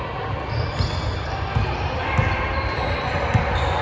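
Basketball dribbled on a hardwood court floor: a handful of unevenly spaced bounces.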